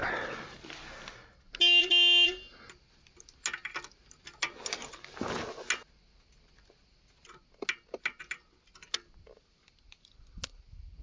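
A motorcycle horn gives two short toots about two seconds in, the loudest sound here. Scattered light clicks and knocks come before and after it.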